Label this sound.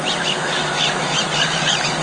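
fish splashing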